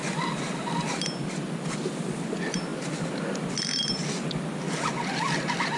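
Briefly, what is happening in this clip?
A spinning reel is being cranked slowly against a heavy fish on the line, with scattered faint clicks and ticks.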